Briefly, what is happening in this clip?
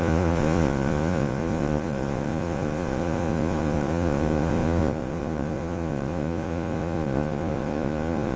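Grumman AA-5A Cheetah's four-cylinder Lycoming engine and propeller running steadily, heard from inside the cockpit.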